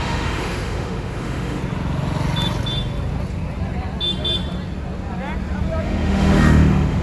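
Steady low rumble of a car rolling slowly through traffic, heard from inside the cabin, with voices in the background.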